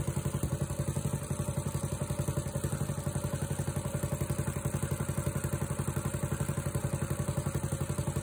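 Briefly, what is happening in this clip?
Small single-cylinder engine on a garden tiller running steadily, warming up after a cold start.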